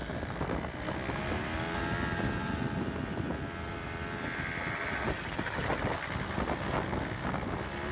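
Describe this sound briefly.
Quad bike (ATV) engines running and revving, the pitch rising and falling several times.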